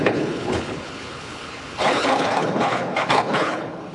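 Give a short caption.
Flatbed trailer strap winch being turned with a winch bar to tighten a cargo strap: sharp metallic clicks and clanks.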